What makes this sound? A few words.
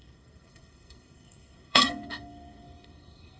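clink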